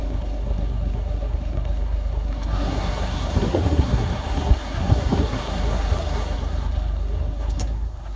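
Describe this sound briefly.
Honda Acty's small three-cylinder engine idling with a steady low hum, heard from inside the cab.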